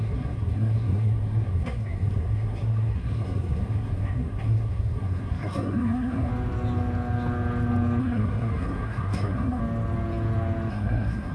Sitting next to the river bank, Sound wave, The sound of the river, Footsteps
Zoom H2n MS+XY
New Taipei City, Taiwan, 24 August 2015, ~17:00